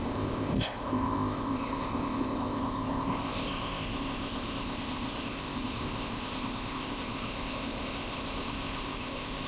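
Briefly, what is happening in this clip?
Steady machine hum, like a fan running.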